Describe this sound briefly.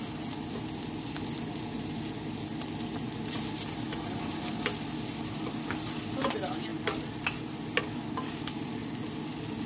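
A wooden spatula stirs uncooked rice, onion and carrot frying in a metal pot, under a steady sizzle. Short scrapes and taps of the spatula against the pot are scattered through it.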